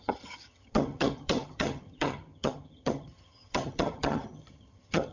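Pine sides of an unassembled beehive box being knocked together at their finger joints: a series of sharp wooden knocks, a few a second with short pauses, starting about half a second in.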